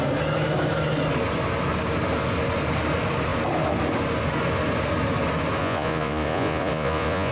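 Steady rumbling noise, with a single sharp knock about six seconds in and a fainter one shortly after.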